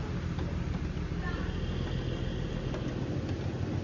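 Steady low engine drone with a deep, even hum that holds the same pitch throughout.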